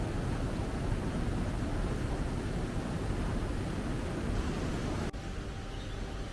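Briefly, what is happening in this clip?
Mountain stream rushing over rocks, a steady dense noise.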